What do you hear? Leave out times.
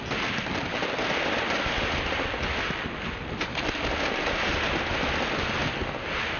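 Aerial firework shells bursting in quick succession, the bangs overlapping into a continuous loud din.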